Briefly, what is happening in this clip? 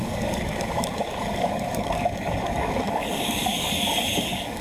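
Muffled underwater noise picked up through a dive camera's housing.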